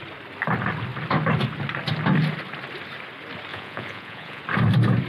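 River water rushing steadily, with several short knocks of river stones being handled and thrown into a steel dump-truck bed, the loudest cluster about four and a half seconds in.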